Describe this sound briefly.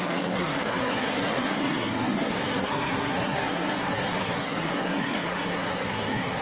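Boeing 777-200ER's twin jet engines as the airliner comes in to land and rolls out on the runway: a loud, steady engine noise with a faint high whine.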